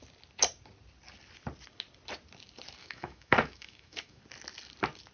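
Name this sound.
slime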